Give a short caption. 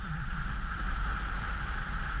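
Heavy wind rumble on the microphone over a steady rushing hiss, the sound of moving fast over snow.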